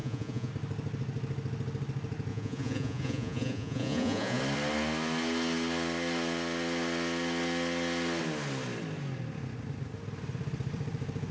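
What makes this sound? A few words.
motorcycle engine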